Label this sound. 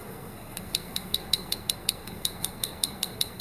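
instrument tapping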